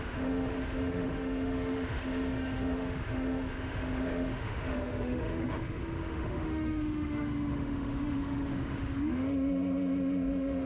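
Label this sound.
motorcycle engine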